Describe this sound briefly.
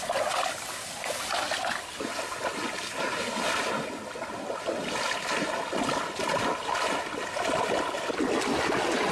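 Water splashing and sloshing as a person wades knee-deep through a flooded, muddy rice paddy.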